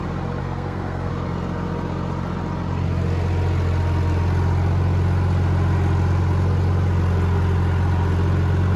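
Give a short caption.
Tractor engine running steadily with a low hum.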